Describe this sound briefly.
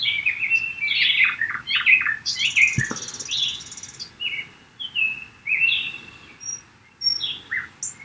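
Songbirds chirping and singing, several overlapping songs with quick calls and rapid trills.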